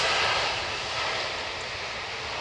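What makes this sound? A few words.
jet airliner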